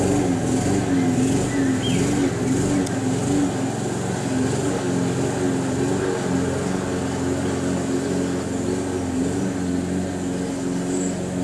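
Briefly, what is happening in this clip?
A motor or engine running steadily with a low hum.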